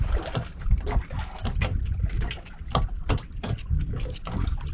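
Water boiling in a cooking pot, bubbling with many irregular small clicks and pops over a steady low rumble.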